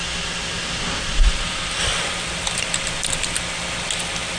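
Computer keyboard typing: a quick run of faint key clicks in the second half, after a soft low thump about one and a half seconds in.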